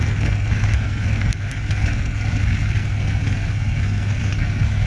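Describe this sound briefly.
Cruiser motorcycle engine running steadily at highway cruising speed, heard from the rider's seat, with a steady haze of wind and road noise.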